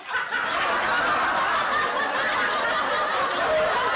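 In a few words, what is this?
laughter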